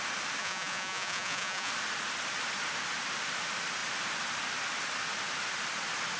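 Steady rushing of a stepped waterfall spilling over rock ledges into a river pool.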